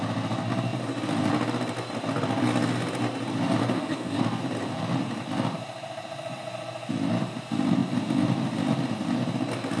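Handheld electric mixer running, its beaters whipping an egg-white and sugar marshmallow in a stainless steel bowl; a steady motor whirr that dips briefly about five and a half seconds in.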